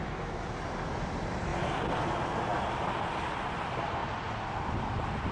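Steady rush of road traffic and wind on the microphone, heard from a moving bicycle, growing a little louder about one and a half seconds in.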